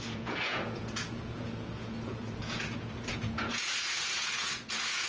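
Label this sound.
hand tools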